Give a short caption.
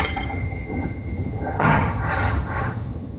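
Metal balloon whisk stirring dry flour in a glass bowl, its wires clinking and scraping against the glass in irregular strokes.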